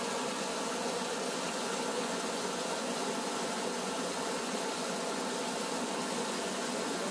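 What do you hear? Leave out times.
A mountain stream pouring down a small cascade and splashing over boulders close to the microphone: a steady rushing of water.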